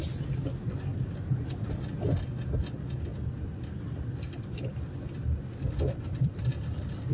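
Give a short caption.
Car driving along a dirt road, heard from inside: a steady low rumble of engine and road, with scattered short knocks and rattles throughout.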